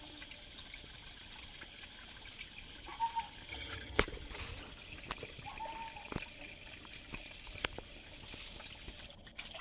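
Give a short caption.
Shallow stream water trickling and lapping as a puppy is washed in it by hand, with a few brief high squeaks.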